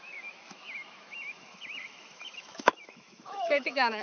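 A single sharp wooden crack of a cricket bat striking the ball, about three quarters of the way through, followed by a short falling voice call near the end. Small bird chirps sound in the first half.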